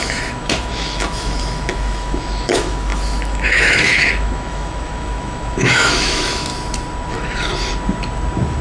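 A person's breathy exhalations and mouth noises while signing, with a few sharp clicks, over a faint steady high tone.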